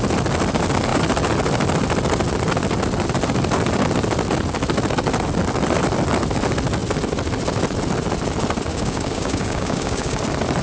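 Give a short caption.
Helicopter engine and rotor running steadily in flight.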